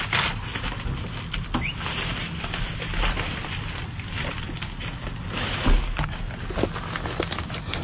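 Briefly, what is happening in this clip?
Plastic bags and bubble wrap crinkling and rustling as hands dig through loose packaging.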